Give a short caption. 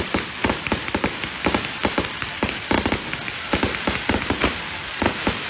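Fireworks going off.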